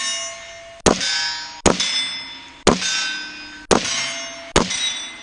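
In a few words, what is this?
gunshots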